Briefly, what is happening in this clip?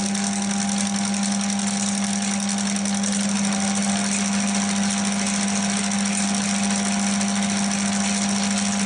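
Pathescope 200B 9.5mm film projector running on its repaired motor, now fitted with new brushes and driven through a modern speed controller. Its mechanism makes a fast, even mechanical chatter over a steady low buzz.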